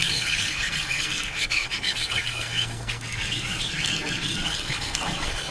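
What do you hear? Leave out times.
Many birds chirping and calling at once, a dense chorus of quick, high wavering calls.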